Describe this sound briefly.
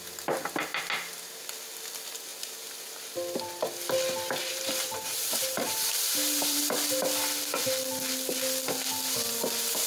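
Egg, green onion and rice stir-frying in a nonstick pan: a wooden spatula scraping and knocking against the pan over a sizzle.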